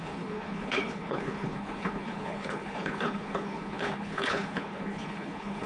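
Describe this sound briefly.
Hard plastic enclosure parts clicking and knocking as they are handled and fitted together by hand.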